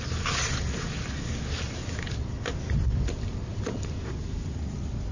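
Fingers raking and squishing wet brown sand in a plastic tub: a soft, gritty crumbling rustle, with three sharp clicks in the middle, over a low background rumble.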